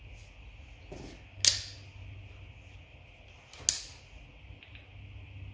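Two sharp clicks about two seconds apart as small outboard fuel-pump parts and hand tools are handled on a workbench, with a few fainter ticks after, over a faint steady hum.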